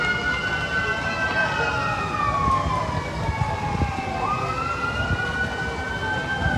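Police siren on a slow wail: the pitch climbs, holds high, then slides down over a few seconds, jumps back up about four and a half seconds in and slides down again near the end. A low rumble runs beneath it.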